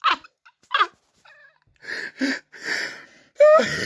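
A man laughing helplessly: a few short laughs that slide in pitch, then wheezing, breathy gasps, and a louder high laugh near the end.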